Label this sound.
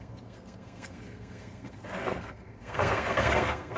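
foil pan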